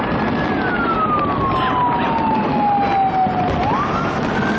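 A siren wailing over the steady crackle and bang of a large fireworks display. Its pitch holds high, slides slowly down for about three seconds, then sweeps quickly back up near the end.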